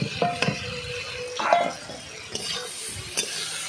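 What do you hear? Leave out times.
Diced potatoes sizzling in spiced oil in a black iron kadai, stirred with a steel spatula that scrapes the pan, with an occasional sharp clink of metal on metal.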